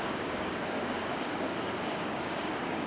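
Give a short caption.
Boeing 777-300ER's twin GE90 turbofan engines running at taxi power, a steady even jet noise as the airliner taxis.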